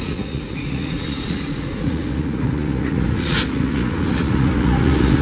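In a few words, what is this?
train horn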